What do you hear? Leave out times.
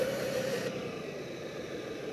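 Simulated diesel engine sound from an RC construction model's sound kit. It revs up and down several times.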